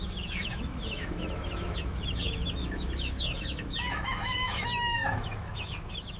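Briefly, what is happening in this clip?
A pen of young chickens peeping and chirping constantly, many short high calls overlapping.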